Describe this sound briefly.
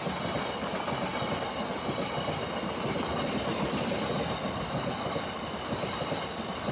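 A freight train of bogie oil tank wagons rolling past at speed, the wheels clattering continuously over the rails, with a steady high-pitched whine over the rumble.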